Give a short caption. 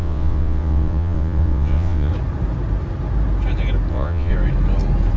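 Steady road and engine rumble heard from inside a moving car's cabin while it cruises along a highway.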